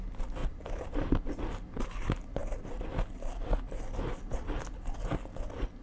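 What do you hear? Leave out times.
A person biting and chewing chunks of crunchy ice close to a lapel microphone: a continuous run of crisp crackling crunches.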